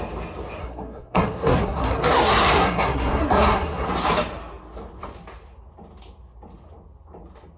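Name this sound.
pallet jack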